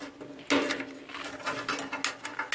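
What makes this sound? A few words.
lighter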